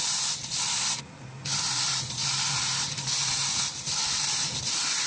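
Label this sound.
compressed air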